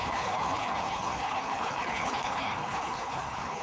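Ambience of a soccer match in play: distant players' voices over a steady rushing background noise.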